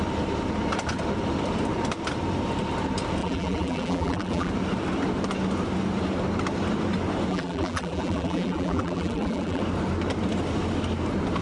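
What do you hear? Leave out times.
TU7A narrow-gauge diesel locomotive's V12 diesel running steadily under way, with wheels clicking over the rail joints.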